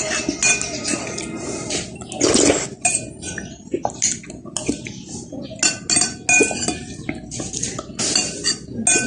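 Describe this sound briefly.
Metal spoon clinking and scraping against a dish while eating, many short sharp clinks at irregular intervals, some ringing briefly.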